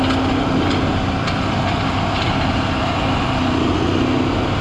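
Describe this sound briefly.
John Deere tractor's diesel engine running steadily under load as it pulls a Claas round baler through the hay.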